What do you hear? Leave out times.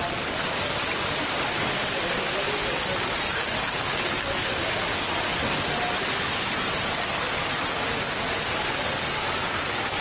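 Heavy tropical rain falling steadily: a loud, even hiss of downpour on a flooded road and palm leaves.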